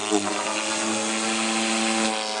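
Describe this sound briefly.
Devil 420 radio-controlled helicopter in 3D aerobatic flight: a steady, loud buzz from the rotor and motor.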